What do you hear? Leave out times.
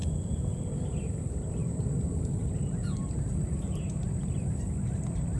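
Outdoor ambience: a steady low rumble under a thin, high, steady drone. A few faint, short, high calls are scattered through it.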